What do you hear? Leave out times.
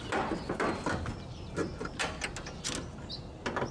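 Irregular metallic clicks and knocks as a thick service cable is worked into the main lug of a 200-amp electrical panel and the lug screw is tightened with a hex key.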